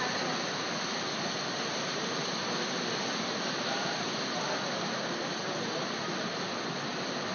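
Steady rushing noise of ocean surf, an even wash with no single wave standing out.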